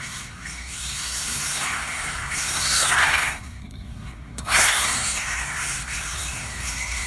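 Electric whine of a ZD Racing Raptors BX-16 RC buggy's 3300KV brushless motor, its pitch rising and falling with the throttle. It grows loud around three seconds in, drops off briefly, then comes back suddenly about five seconds in and falls away.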